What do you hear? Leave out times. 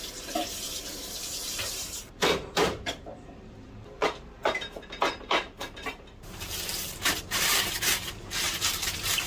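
A cluster of sharp clicks and knocks.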